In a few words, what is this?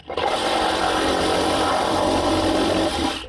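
reciprocating saw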